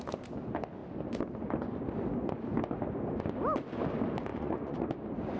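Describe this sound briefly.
Aerial fireworks bursting overhead.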